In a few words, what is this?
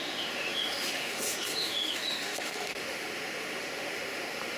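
bird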